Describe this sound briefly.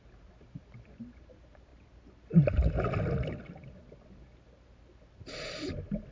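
A scuba diver breathing underwater through a regulator.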